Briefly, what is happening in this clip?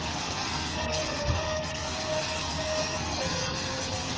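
Combine harvester running as it cuts grain.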